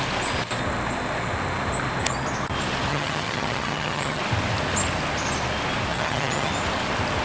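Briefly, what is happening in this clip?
Steady rush of a swollen stream flowing over snags and riffles, with faint high bird chirps here and there.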